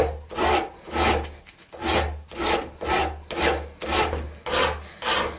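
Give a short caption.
Flat hand file rasping across the steel head of an old hand-forged hammer clamped in a bench vise, smoothing off rust and pitting.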